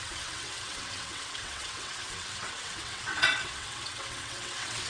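Minced beef and fried onions sizzling steadily in oil in a pot on the stove. One brief, louder sound comes about three and a half seconds in.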